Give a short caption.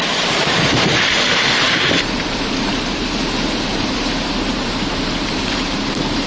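Hurricane-force wind and rain. Gusts buffet the microphone in uneven surges.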